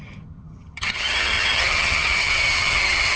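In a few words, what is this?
cordless drill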